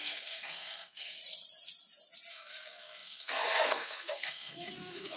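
Water spraying from a hose onto a motorcycle being washed, a steady hiss that swells louder for about half a second around three and a half seconds in.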